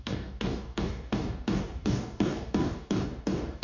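Mallet tapping a plastic end cap onto the end of a metal roof-rack cross bar: about a dozen quick, even strikes, roughly three a second.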